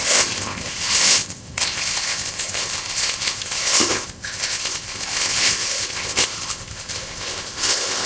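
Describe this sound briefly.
Tissue paper and a clear plastic bag crinkling and rustling as a shoe is unwrapped from its box, with many small crackles and clicks.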